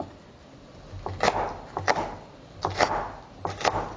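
Chef's knife chopping a yellow bell pepper on a wooden cutting board. The blade strikes the wood in quick pairs about once a second, starting about a second in.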